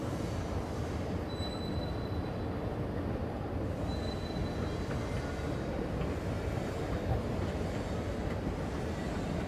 zurich main station, hall
recorded june 16, 2008. - project: "hasenbrot - a private sound diary"
Zurich, Switzerland